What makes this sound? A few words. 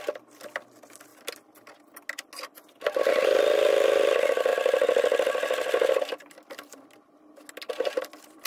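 sewing machine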